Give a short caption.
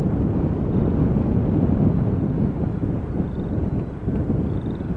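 Wind buffeting the microphone in an open field.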